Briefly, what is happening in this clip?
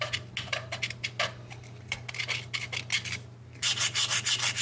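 Hand scraping and rubbing on the painted metal housing of a Ford 1710 tractor around a leaking soft plug, cleaning the spot for a new coat of JB Weld. Scratchy strokes come in several bursts with pauses between.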